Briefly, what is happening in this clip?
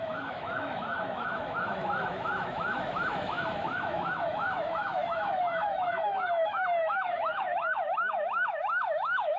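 Vehicle siren in a fast yelp.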